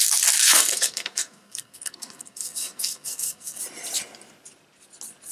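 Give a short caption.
Plastic shrink-wrap being torn and crinkled off a stack of game cards.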